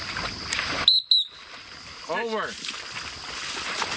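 A retriever splashing through shallow marsh water on a retrieve. About a second in come two short, high, steady-pitched whistle blasts, typical of a dog-handling whistle, and a man calls 'Over', a casting command to the dog.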